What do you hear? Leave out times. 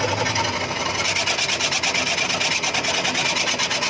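A hand file rasps along a forged steel knife blade in rapid back-and-forth strokes, filing the blade.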